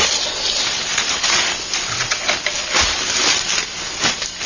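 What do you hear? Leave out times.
Scattered light knocks, snaps and rustling from people moving about and handling wood and branches, a handful of knocks louder than the rest.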